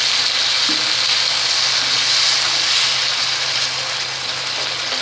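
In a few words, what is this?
sizzling pan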